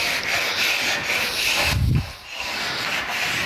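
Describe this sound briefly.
A precision-ground flat sharpening stone rubbed back and forth on the scraped cast-iron ways of a metal planer base, a steady gritty rasp of repeated strokes as it stones off the burrs raised by hand scraping.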